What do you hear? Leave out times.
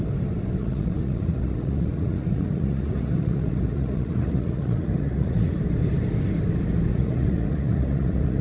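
Istobal M'Start rollover car wash working over the car, heard from inside the cabin.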